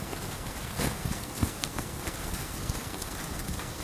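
Fabric and straight pins being handled while a cotton band is pinned to denim: soft rustling with a few light, irregular clicks and taps.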